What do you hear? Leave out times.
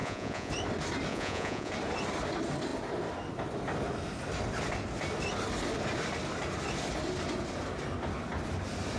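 Loaded freight flatcars rolling past: steel wheels running over the rails with a steady rumble and a rapid, irregular clickety-clack, with a few brief faint wheel squeals.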